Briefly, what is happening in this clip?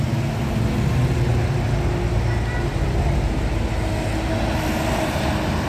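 A motor vehicle's engine running steadily as it drives, a low continuous rumble with road noise.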